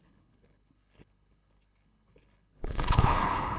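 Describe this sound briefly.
Two knocks on a handheld microphone, carried through the PA.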